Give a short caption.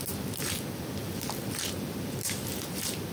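Hands pressing, poking and kneading slime mixed with foam beads and sprinkles: scattered soft crackles, clicks and squishes.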